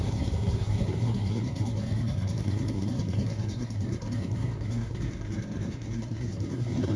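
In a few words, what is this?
car engine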